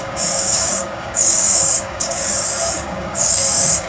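Small hobby servo whirring as it swings back and forth, four short high-pitched buzzing moves about a second apart, each lasting well under a second. It is driven by a PCA9685 PWM servo driver, and the sound is called kind of annoying.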